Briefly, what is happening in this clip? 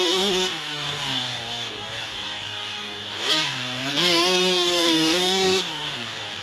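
2009 Kawasaki KX105 supermini's two-stroke single-cylinder engine revving hard in about four surges, its pitch rising and falling, and dropping back to a lower note between them as the rider accelerates and backs off around the dirt track.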